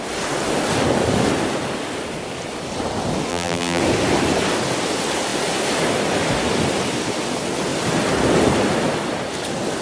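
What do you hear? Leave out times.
Ocean surf.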